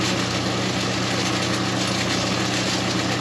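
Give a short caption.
Metal lathe running steadily.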